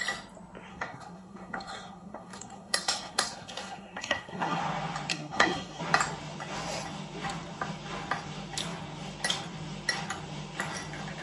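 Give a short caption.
Chopsticks clicking and tapping against bowls, takeaway containers and a ceramic mug during a meal.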